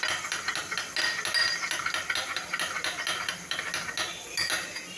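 A utensil clinks and scrapes against a small glass bowl while ketchup and mayonnaise are stirred together. Quick, irregular clicks come several times a second and stop shortly before the end.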